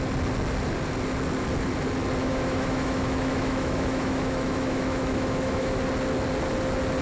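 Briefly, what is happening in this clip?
RC model airplane's motor and nose propeller running steadily in flight, heard from a camera on board the plane, with a low hum that fades in and out under loud, steady rushing air.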